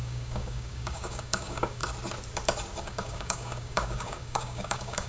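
Stylus tapping and scratching on a tablet during handwriting: a string of faint, irregular clicks and scrapes over a faint steady low hum.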